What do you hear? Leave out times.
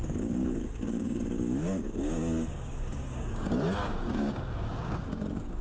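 Dirt bike engine revving hard and falling back again and again as it is ridden fast.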